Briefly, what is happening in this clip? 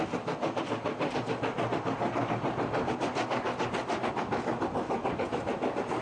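SY class 2-8-2 steam locomotive working a passenger train, its exhaust beating in a rapid, even rhythm.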